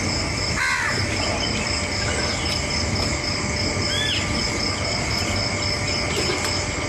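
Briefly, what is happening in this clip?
Morning outdoor ambience: a steady high insect trill, with crows cawing now and then.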